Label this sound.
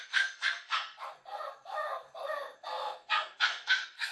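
dog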